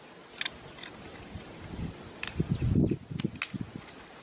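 Dry sticks snapping and knocking as they are broken and pushed under a small wood fire: a few sharp cracks, with a dull knock about three seconds in the loudest.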